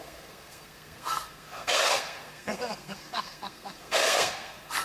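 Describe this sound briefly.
Morgan stallion and his handler trading forceful blows of breath in play.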